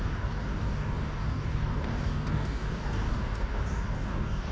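Steady low rumbling outdoor background noise with a faint hiss and no distinct event.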